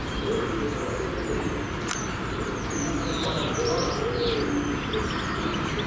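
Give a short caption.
Small birds chirping and twittering, many short calls scattered over a steady outdoor background hiss.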